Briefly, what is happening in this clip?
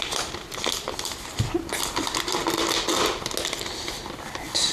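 Chocolate bar wrapper, a paper sleeve and a foil inner wrapper, being ripped open and crinkled by hand in a series of irregular tears and rustles.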